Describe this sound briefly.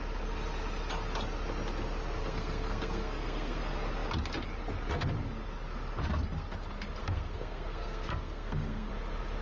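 Heavy rotator tow truck's diesel engine running steadily, with a string of metal knocks and clanks as the rigging is taken loose from the load.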